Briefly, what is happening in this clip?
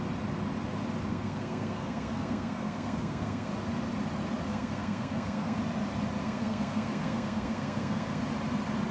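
Vögele SprayJet tracked asphalt paver's diesel engine running steadily as the machine drives along on its tracks.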